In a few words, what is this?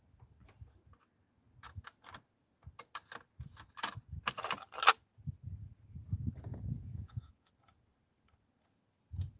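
hand tools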